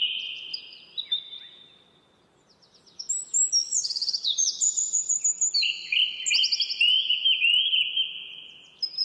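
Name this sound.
bird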